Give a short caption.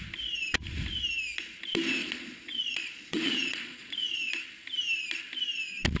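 A 60-shot consumer fireworks cake firing its tubes one after another, heard from right among the tubes.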